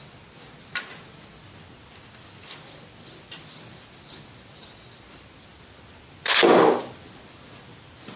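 A homemade longbow made from a wooden bed slat is loosed once about six and a half seconds in: a single loud, sharp string snap as the arrow leaves, ringing out briefly. Faint small clicks come before it.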